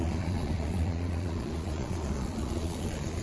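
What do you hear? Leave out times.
Freight cars of a mixed freight train rolling past: a loud, steady noise of steel wheels running on the rails.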